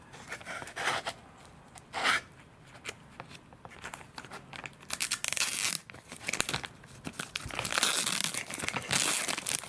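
Clear plastic sheet being peeled off a freshly moulded carbon fiber and epoxy layup, crinkling and crackling as it pulls away from the epoxy. Short separate crackles at first, then denser, louder peeling from about halfway in.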